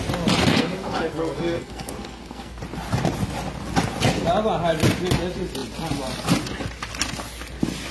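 People talking over cardboard boxes being cut open and handled, with scattered short knocks and scrapes from the cardboard.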